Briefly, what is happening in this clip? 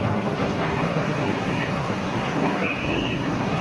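Heavy rain and rushing water on a flooded street as a vehicle drives through the flood, with an engine's low hum underneath.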